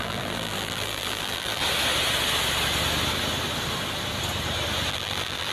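Diesel engine of a dump truck running steadily while its tipper bed is raised, with gravel rushing off the tilted bed. The low engine hum drops away right at the end.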